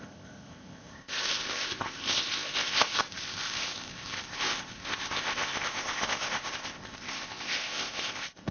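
Thin plastic bag crinkling and rustling loudly, with a few sharper clicks, as raw chicken pieces are tipped out of it onto a steel plate. It starts abruptly about a second in and cuts off suddenly near the end.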